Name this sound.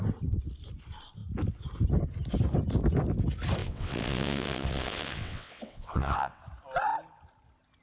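footsteps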